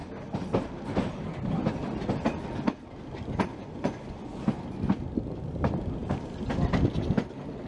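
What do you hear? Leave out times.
Rumble of a passenger train rolling slowly on curved track, heard on board, its wheels clattering irregularly over rail joints and pointwork.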